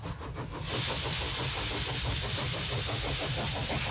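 Steam engine running with a quick, even chuffing beat under a steady hiss of steam, fading in over the first second.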